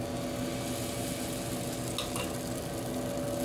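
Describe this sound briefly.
Pancake batter sizzling in spells on a hot, oiled cast-iron griddle, with a few sharp clinks of utensils against the pan. A steady hum runs underneath.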